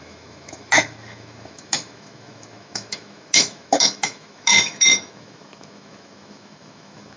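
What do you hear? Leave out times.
Steel spoon and glass bowl clinking against a steel mixer-grinder jar as cut mango is spooned into it: about a dozen sharp, separate clinks, some in quick pairs, with short quiet gaps.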